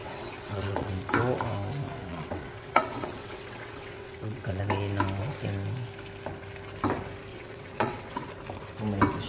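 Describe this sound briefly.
A wooden spatula stirring a thick meat-and-vegetable stew in a pot, knocking and scraping against the pot at irregular intervals, while the stew sizzles. A steady hum runs underneath.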